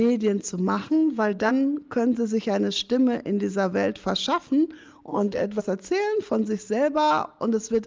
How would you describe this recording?
we are at the office of AfricanTide… Marie and Joy talk about the value of active media work for women. How can we gain the know-how. By doing it of course, and learning from each other… the recording was produced during media training for women in a series of events at African Tide during the annual celebration of International Women’s Day.